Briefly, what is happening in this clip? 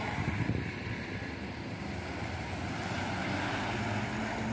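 Diesel buses running and moving off at low speed.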